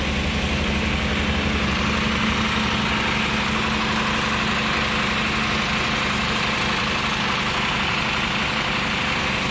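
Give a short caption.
Mercedes-Benz Atego 2628 concrete mixer truck's diesel engine idling steadily.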